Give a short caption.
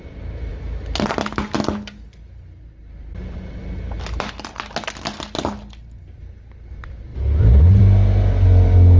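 Car engine idling low while its tyre rolls over coloured crayons and pencils, which snap and crack in several sharp clusters.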